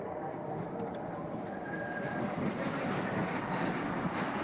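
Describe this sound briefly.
Expedition Everest roller coaster train running on its track with a steady rumble of wheels.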